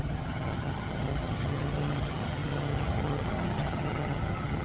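An engine running steadily nearby: a low hum over the general noise of a street.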